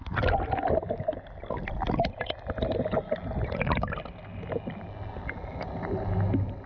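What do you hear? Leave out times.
Underwater sound picked up through a submerged camera housing.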